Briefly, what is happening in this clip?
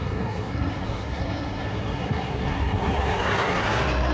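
A vehicle passing close by.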